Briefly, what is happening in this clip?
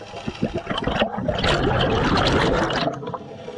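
Scuba regulator exhalation bubbles heard underwater.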